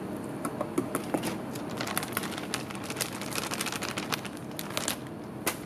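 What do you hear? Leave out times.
Wire whisk lightly tapping and clicking against a stainless steel bowl while mixing tempura batter, the batter deliberately only patted together and not beaten.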